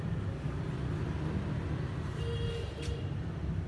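Steady low rumble of distant traffic, with a brief faint higher tone about two and a half seconds in.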